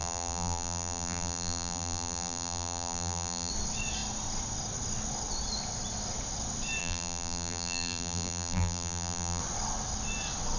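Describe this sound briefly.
Crickets trilling in a steady, high, continuous chirr, with scattered short chirps over it.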